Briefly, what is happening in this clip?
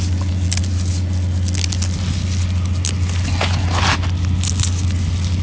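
Dill stems being snapped and pulled by a gloved hand, with scattered sharp snaps and rustling of the feathery foliage, over a steady low hum.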